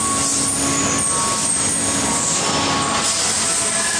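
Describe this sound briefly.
Steady, loud machine noise from a CNC lathe cell with a robot loader running.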